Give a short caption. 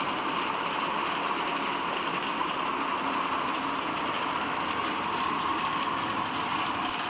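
Areca nut dehusking machine running steadily with nuts tumbling in its slotted drum while the husks are torn off. It makes a loud, constant mechanical whir and rush.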